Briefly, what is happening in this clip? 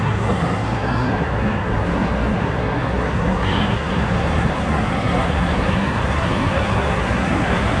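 Steady city road traffic: a continuous wash of cars and buses on the streets below.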